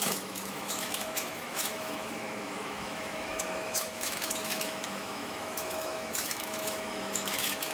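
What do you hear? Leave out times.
Shark upright vacuum cleaner running steadily as it is pushed over carpet, a constant motor whine under the airflow. Frequent small clicks and rattles throughout as crumbs and grit are sucked up through the nozzle.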